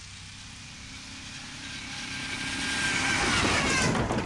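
1997 GMC Sierra 1500's 4.3L Vortec V6 revving up as the truck accelerates, getting louder with a rising pitch, then easing off near the end, with a rattle the driver puts down to the exhaust. The engine is missing on one cylinder because a spark plug wire is missing.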